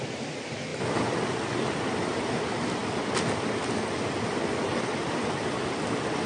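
Steady rushing of a shallow river flowing over rocks, slightly louder from about half a second in, with a few faint clicks near the middle.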